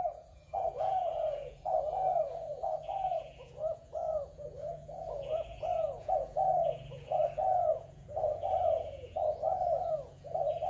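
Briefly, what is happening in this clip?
Spotted doves cooing over and over, one phrase following another almost without a break, the calls of more than one bird overlapping.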